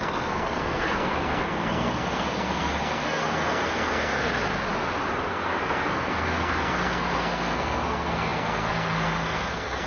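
Steady road traffic noise: car engines running with a low hum over a continuous rush of road noise.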